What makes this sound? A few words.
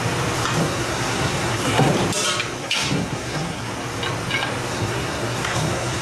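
busbar punching machine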